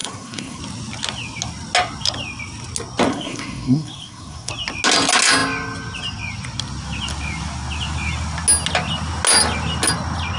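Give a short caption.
Sharp metallic clicks and clinks from a wrench working the bolt of a riding mower's corroded battery terminal and the cable clamp being worked off the post. There are about nine of them, scattered, and the loudest clank.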